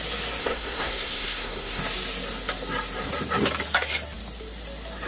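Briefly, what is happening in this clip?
Red-hot steel knife blade sizzling and hissing as it cuts through a plastic cup of jelly, boiling the juice to steam.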